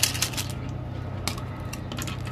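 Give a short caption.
Small candy-coated chocolate beans clattering out of a plastic candy tube into a palm in a quick run of clicks.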